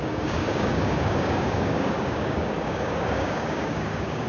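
Strong high-tide surf: waves breaking and water rushing up the beach in a steady wash of noise that grows louder about half a second in.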